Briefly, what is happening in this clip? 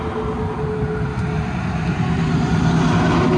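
Fuel pump running as gasoline is pumped into a pickup truck, a steady hum with a faint tone.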